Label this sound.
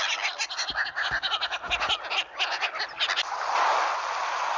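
macaw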